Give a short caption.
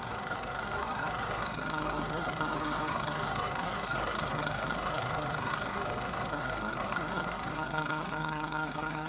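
Small vintage outboard motor running steadily at a constant throttle, pushing an inflatable boat along.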